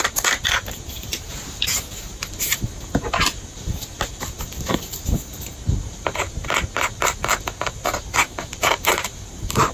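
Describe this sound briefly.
Metal spatula scraping and picking at the pans of a plastic eyeshadow palette.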